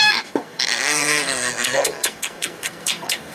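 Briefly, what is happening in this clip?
A Chihuahua puppy squealing and whining while being kissed, with a run of quick kissing smacks.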